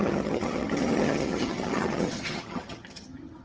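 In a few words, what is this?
rooster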